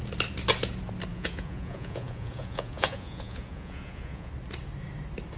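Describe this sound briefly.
Scattered sharp clicks and taps on hard plastic magnetic tiles.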